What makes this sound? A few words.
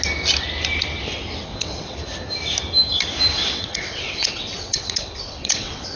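revolver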